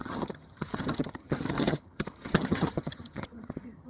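Footsteps crunching on a trampled, thawing snow path: a quick, irregular series of crisp crunches.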